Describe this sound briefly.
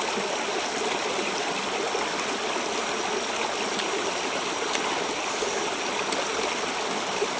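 Shallow river running over rocks: a steady, even rush of flowing water.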